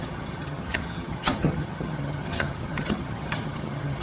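Magic: The Gathering trading cards being flipped through one at a time from a hand-held stack, with light, sharp clicks and snaps of card stock at uneven intervals, about one every half second to a second.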